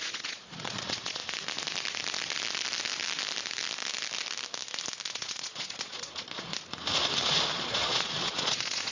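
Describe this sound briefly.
Category F1 youth fireworks going off together: a dense, continuous crackle of many small pops.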